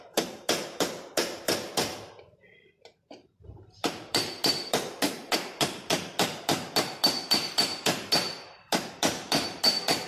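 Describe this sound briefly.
Small hammer tapping on a car's sheet-metal body panel to work out a dent without repainting.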